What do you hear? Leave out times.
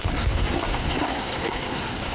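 Golden retrievers sniffing and snuffling at leaf litter, with small clicks and crunches as they nose at and chew something picked up from the ground.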